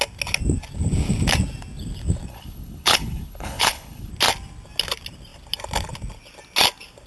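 PTW-style airsoft electric M4 replica firing single shots on semi-auto, about ten sharp cracks at uneven intervals. The replica is feeding erratically and fires only when it wants to, which the owner cannot yet explain.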